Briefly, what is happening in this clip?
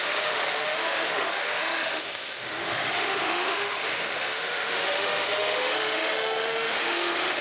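Several demolition derby cars' engines revving up and down again and again, overlapping, with a few sharp impacts as cars hit each other.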